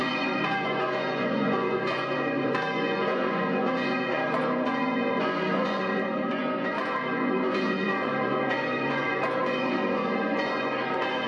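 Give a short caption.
Church bells pealing: several swinging bells strike over and over, their tones overlapping into a dense, continuous ringing.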